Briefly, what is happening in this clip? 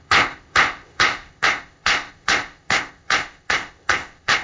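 Hand hammer striking a hot tool-steel bar held in tongs on a steel anvil, drawing out a taper.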